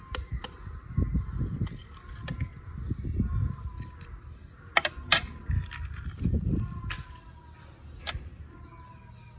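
Eggs being cracked into a plastic jug: sharp clicks and taps of shell on plastic, several times, with dull low knocks of handling in between.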